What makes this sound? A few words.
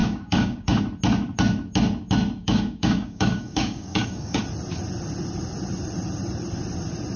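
hammer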